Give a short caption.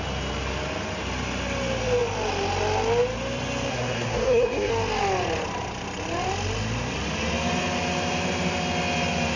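Gehl SL 5640 tracked skid steer loader working, its diesel engine running steadily under load while it pushes dirt.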